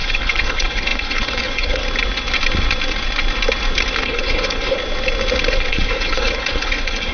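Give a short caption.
Underwater ambience heard through a camera housing: a steady faint crackling, with a few sharp clicks and some soft low whooshes of water movement.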